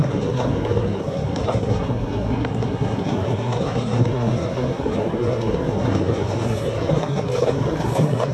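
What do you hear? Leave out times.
Bobcat T450 compact track loader's 61 hp Doosan diesel engine running steadily at working speed as the machine raises its bucket and drives on its rubber tracks.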